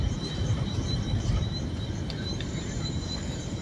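Outdoor ambience: insects chirping in a steady, high-pitched pulsing trill over a low rumble, with a couple of faint clicks past the middle.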